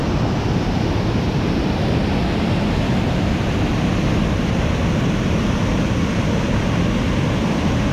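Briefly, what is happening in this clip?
Waterfall pouring over a rock ledge into a pool below: a loud, steady rush of water.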